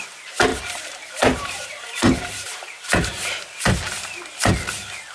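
Seven heavy, evenly spaced strikes, about one every 0.8 seconds, each a sharp knock with a low thud.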